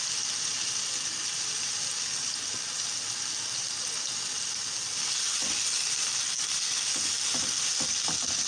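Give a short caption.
Chicken tenderloins sizzling steadily as they fry in hot olive oil in a skillet.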